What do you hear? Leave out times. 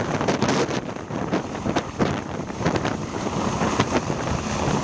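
BK 117 twin-turbine helicopter's engines and main rotor running at high power as it lifts off and climbs away overhead.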